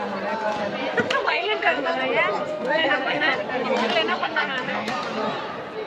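Many people chattering and calling out at once, echoing in a large sports hall, with a couple of sharp knocks, one about half a second in and one near the end.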